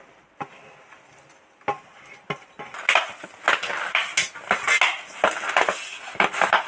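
A hand mixing grated radish, spinach and flour in a stainless steel bowl: a few faint knocks at first, then, from about two and a half seconds in, steady rustling with many short clinks and knocks against the bowl.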